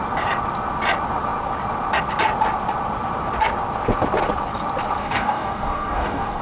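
Scattered light clicks and taps of small parts being handled as a round LED spotlight is fitted to an e-bike's handlebars, the sharpest click about halfway through. A steady faint hum runs underneath.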